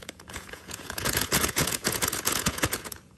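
Plastic bag of shredded Parmesan cheese crinkling as it is shaken out over a bowl of pasta, with a dense crackle that stops about two and a half seconds in.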